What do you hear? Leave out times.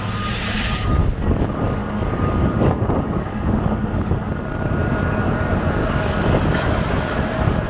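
Diesel demolition machinery running steadily, with a low engine hum under a rumble of wind on the microphone.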